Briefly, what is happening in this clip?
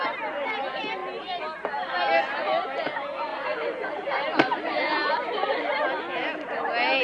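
Indistinct background chatter of many voices, children's among them, with no one voice standing out.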